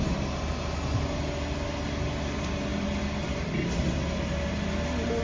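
Idling vehicle engines: a steady low rumble with a steady hum above it, such as a concrete truck and nearby traffic running while held at a flagged crossing.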